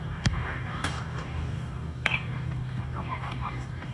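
Distant voices of players on a baseball field, with two sharp baseball impacts about two seconds apart, over a steady low hum.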